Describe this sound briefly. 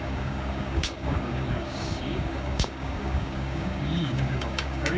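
Trading cards in plastic sleeves being put down on a playmat.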